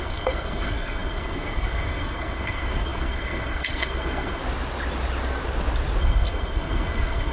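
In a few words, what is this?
camp gear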